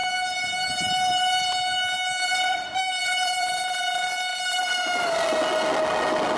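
Train horn sounding one long, steady blast that starts suddenly. About five seconds in its pitch drops slightly and it fades as the rushing noise of the passing train takes over.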